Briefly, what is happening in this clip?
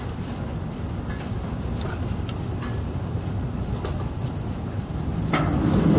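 Crickets singing a steady, high continuous trill. A few faint clicks.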